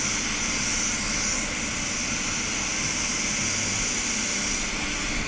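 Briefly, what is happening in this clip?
Compressed air hissing from a gravity-feed paint spray gun as paint is sprayed onto a car panel in steady passes.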